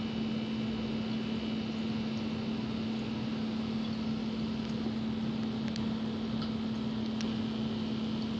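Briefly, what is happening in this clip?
Steady electrical hum of reef aquarium equipment such as pumps, with a low drone and a few faint ticks.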